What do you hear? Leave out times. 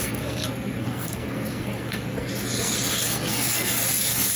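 Fingers mixing rice and curry on a steel plate: soft squishing with small scattered clicks, over a steady low hum.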